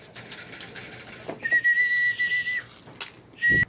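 A steady whistle, blown to call a homing pigeon in to its loft: one note held for about a second, then a short second note near the end, with a low bump under it.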